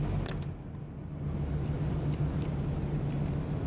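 Steady low hum of a convention hall's background noise, with a couple of light clicks in the first half second.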